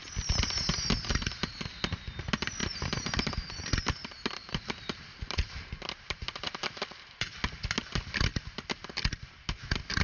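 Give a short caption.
Fireworks display: dense, continuous bangs and crackling from bursting aerial shells and ground-fired mines, cut through by repeated falling whistles.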